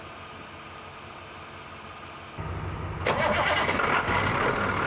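School bus engine being jump-started after a suspected flat battery: the starter cranks briefly about two and a half seconds in, the engine catches a moment later and keeps running steadily.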